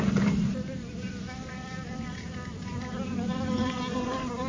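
A flying insect buzzing near the microphone: a faint, steady hum whose pitch wavers slightly, starting about a second in.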